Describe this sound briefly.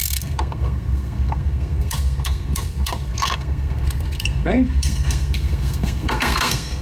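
A ratchet wrench clicking through a run of short strokes on a spark plug socket, tightening a new spark plug into a 2.7 V6 cylinder head, over a steady low hum.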